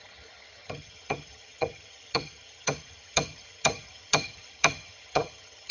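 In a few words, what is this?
wood knocking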